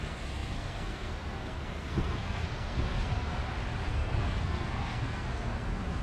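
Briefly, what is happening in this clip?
Steady rainy street ambience: an even hiss of rain and tyres on the wet road, with a low rumble of wind on the microphone.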